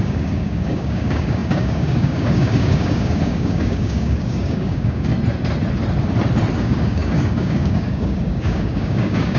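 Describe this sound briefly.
Freight train of open-top gondolas and covered hoppers rolling past close by: a steady rumble of steel wheels on rail, with frequent clacks as wheels pass over rail joints.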